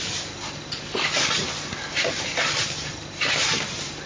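Paper rustling as the pages of a scrapbooking paper pad are turned and smoothed flat by hand, in several short rustles.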